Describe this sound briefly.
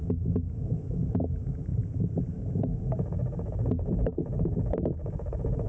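River current heard underwater.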